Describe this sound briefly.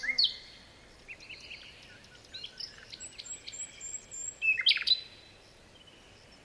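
Songbirds singing.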